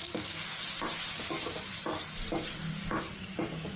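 Chicken liver, onion and garlic sizzling in soy sauce in a stainless steel wok while a metal spoon stirs them, the spoon scraping and knocking against the pan about twice a second.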